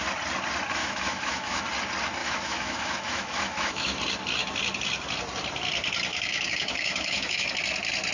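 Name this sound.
car exhaust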